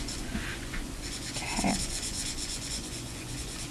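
Stampin' Blends alcohol marker stroked back and forth over cardstock in many short shading strokes, giving a faint, squeaky rubbing.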